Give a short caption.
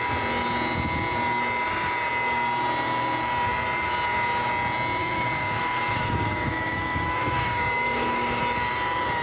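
Electric rotary polisher running steadily with a high whine while its pad buffs polishing compound into a car's painted bonnet; the pitch wavers slightly now and then as the tool is pressed and moved.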